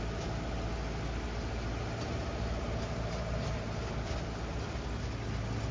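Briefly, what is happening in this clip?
Tractor diesel engine running steadily under load while it drives a PTO-driven manure spreader, heard from inside the cab.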